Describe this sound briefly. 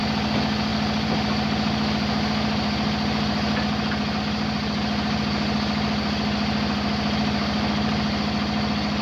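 Large sawmill band saw running steadily, its blade cutting through a log, with a constant low hum.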